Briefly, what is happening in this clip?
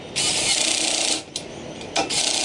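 Cordless drill-driver with a hex bit running in about a dozen short bursts, driving screws through the Y-axis gantry plate into the aluminium extrusion and tightening them.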